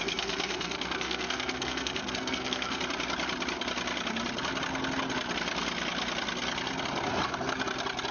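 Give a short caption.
Old crawler bulldozer's engine running steadily.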